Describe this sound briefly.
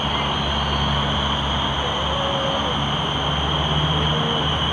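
Steady outdoor ambience: a constant high insect drone over a low hum of distant traffic, with a few faint, brief calls.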